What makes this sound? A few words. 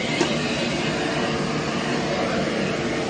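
vacuum cleaner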